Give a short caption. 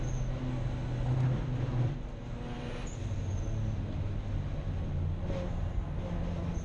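Mazda RX-8 race car's rotary engine heard from inside the cockpit under hard acceleration.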